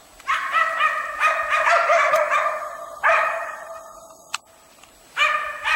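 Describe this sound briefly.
West Siberian laikas bay-barking at moose they have found.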